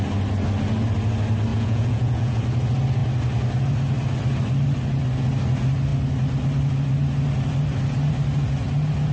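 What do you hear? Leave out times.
Twin inboard gasoline engines of a 1978 Carver 28 cruiser running steadily under way.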